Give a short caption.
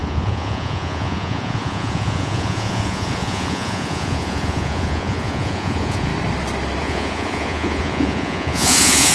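Bus diesel engine running steadily.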